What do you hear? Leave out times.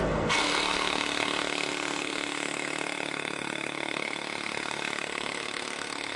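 Well Pro electric Gatling-style airsoft gun running on a long burst.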